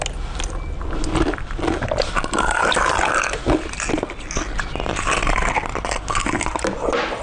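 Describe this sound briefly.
Close-miked eating: jelly sweets bitten and chewed, with many quick crunches following one another throughout.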